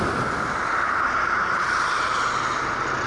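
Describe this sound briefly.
Steady road and wind noise of a moving car.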